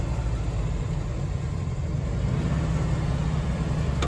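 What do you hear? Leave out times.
Air-cooled flat-four engine of an old VW Beetle running steadily at low speed, heard from inside the cabin.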